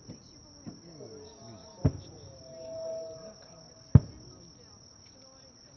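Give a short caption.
Aerial firework shells bursting at a distance.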